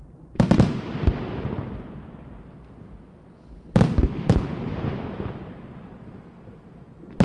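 Aerial firework shells bursting: three salvos of sharp bangs, about half a second in, near the middle and near the end, each a quick run of three or four reports trailing off in a fading rumble.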